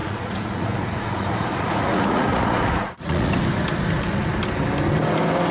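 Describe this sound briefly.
Mercedes-Benz SLS AMG's 6.2-litre V8 with a Supersprint exhaust accelerating through the gears, its note rising and falling in two loud pulls, heard from a chasing car.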